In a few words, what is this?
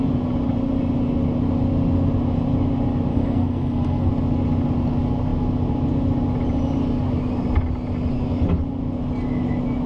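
excavator engine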